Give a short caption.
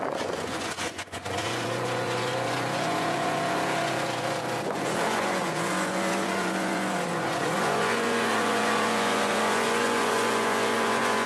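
Polaris RZR 900 side-by-side's parallel-twin engine revving hard and holding high revs under full throttle, its pitch falling off and climbing again several times, over a steady rush of wind and tyres churning loose dirt.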